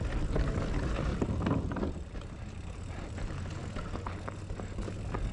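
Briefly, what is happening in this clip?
Commencal Meta HT hardtail mountain bike rolling fast down a dirt trail: tyre noise on loose dirt with many quick rattles and knocks from the bike over bumps.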